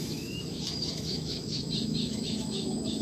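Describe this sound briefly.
A small bird chirping a quick run of short high notes over a steady high insect drone.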